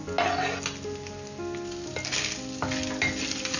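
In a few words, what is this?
frying pan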